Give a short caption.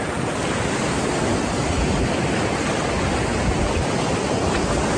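Pacific Ocean surf breaking and washing up a sandy beach in a steady rush.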